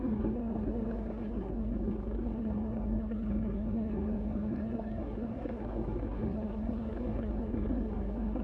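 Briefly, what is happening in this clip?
Helicopter coming in to land: a steady engine hum over a low rotor rumble, growing gradually louder.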